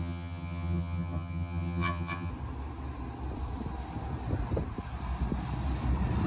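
Calgary Transit C-Train light-rail car approaching along a street-level platform over a steady low rumble, growing louder with a faint electric whine near the end. Two short horn toots sound about two seconds in.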